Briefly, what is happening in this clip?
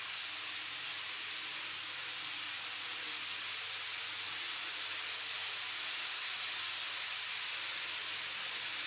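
KATO N-scale model trains running on the track, a steady high-pitched hiss of wheels and motor.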